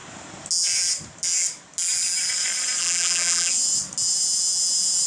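Homemade IGBT electro-fishing machine running with its electrode in a bucket of water, giving a loud, high-pitched buzzing hiss. It switches on about half a second in and cuts out briefly three times.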